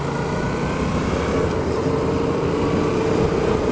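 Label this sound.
motorcycle engine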